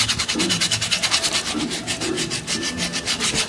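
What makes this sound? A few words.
sandpaper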